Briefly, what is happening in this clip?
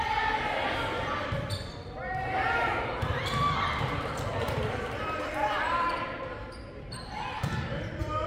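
Players' and spectators' voices calling out and echoing in a large gymnasium during a volleyball rally, with scattered sharp hits and bounces of the ball.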